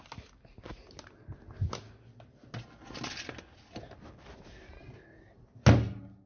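Rustling and light knocks as a paper microwave popcorn bag is handled and set on a microwave's glass turntable. A single loud thud near the end as the microwave door is shut.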